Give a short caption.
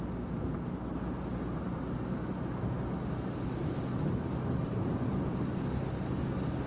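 Car driving at speed on a wet road, heard from inside the cabin.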